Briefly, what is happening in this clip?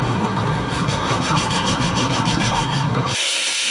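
A power tool running.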